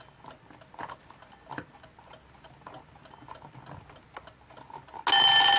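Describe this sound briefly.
Winding key of a Westclox Baby Ben Style 8 alarm clock turned by hand, its ratchet giving faint, irregular clicks.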